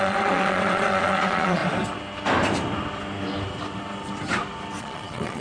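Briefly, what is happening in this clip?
Hydraulic power unit of a cattle hoof-trimming crush running with a steady hum.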